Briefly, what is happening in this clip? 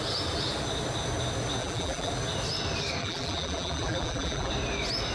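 Steady outdoor insect trilling, high and unbroken.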